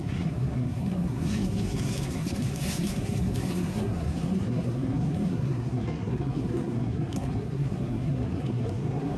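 Dubai Metro train running between stations: a steady rumble of wheels and motors heard from inside the carriage, with a few brief hissing swishes.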